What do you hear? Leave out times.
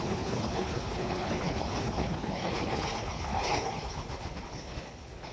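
Sotetsu electric commuter train passing through the station at speed without stopping.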